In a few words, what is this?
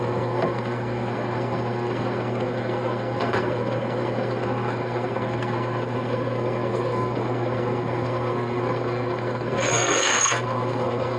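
drill press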